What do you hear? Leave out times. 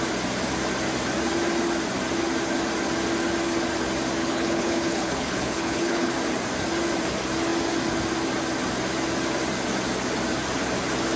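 JCB 4CX backhoe loader's diesel engine running steadily under working load as the backhoe arm digs, with a higher whine that comes and goes over the engine hum.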